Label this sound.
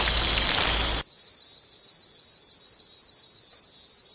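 cricket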